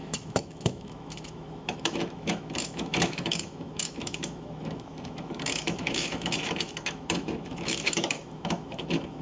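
Hand socket ratchet clicking in several runs as it turns the bolts of a refrigerator door hinge, loosening them.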